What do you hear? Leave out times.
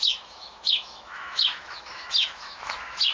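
Sparrows chirping.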